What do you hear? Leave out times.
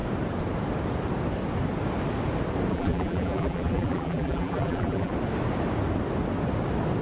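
Surf breaking and washing against the rocks, with wind buffeting the microphone.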